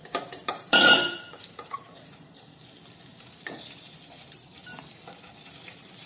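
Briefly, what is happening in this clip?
Steel ladle scraping and knocking against a kadai as fried cluster beans and potato pieces are scooped out of the hot oil.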